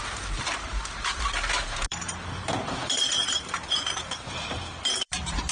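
Empty aluminium cans clinking and clattering as they are dropped and tossed into mesh recycling bins, a run of short sharp metallic knocks, several with a brief high ring, over a steady low hum.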